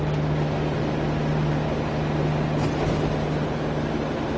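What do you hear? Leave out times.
Steady engine drone and road noise inside a moving bus.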